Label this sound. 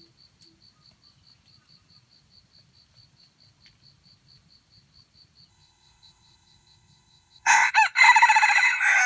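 rooster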